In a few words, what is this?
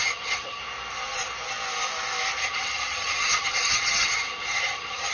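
wood lathe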